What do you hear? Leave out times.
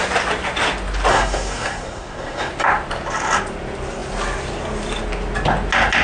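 Steel mason's trowel scraping and clinking against a mortar board and the wall as mortar is picked up and spread, in scattered scrapes and knocks.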